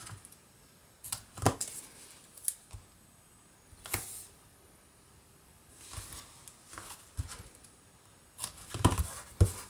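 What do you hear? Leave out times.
Double-sided adhesive tape being pulled from its roll and laid along a cardstock panel, with the paper being handled.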